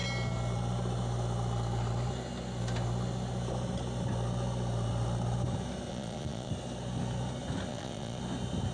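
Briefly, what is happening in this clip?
JCB 3DX backhoe loader's diesel engine running steadily under working load, its note dipping and changing a few times as the loader and backhoe are worked.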